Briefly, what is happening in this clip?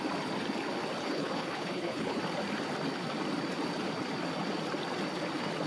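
Small stream cascading over rocks and splashing into a wire-mesh basket fish trap, a steady, unbroken rush of water. A thin, steady high tone sits above it.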